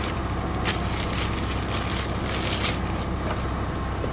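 Clear plastic bag crinkling as a new engine oil pump is unwrapped by hand, a few short crinkles over a steady low hum.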